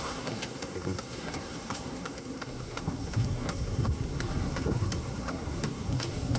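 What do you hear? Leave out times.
A vehicle running slowly over a concrete-slab road.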